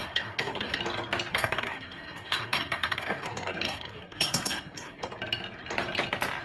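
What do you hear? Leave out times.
Several glass marbles rolling along the grooves of carved wooden zigzag and serpentine marble-run tracks: a steady rolling rumble with many irregular clicks as they knock against the turns and each other.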